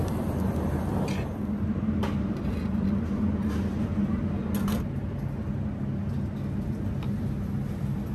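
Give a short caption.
Commercial kitchen ambience: a steady low machine drone, with a few brief clinks.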